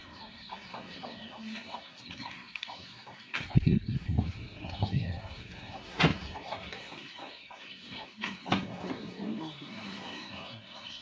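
Chickens clucking in the background while a stack of kapok mattresses is set down on a wooden pallet. A heavy, soft thud and rustling come about four seconds in, then two sharp knocks.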